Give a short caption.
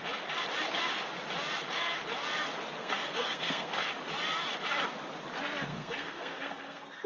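Shallow stream water running over pebbles: a steady, crackling babble.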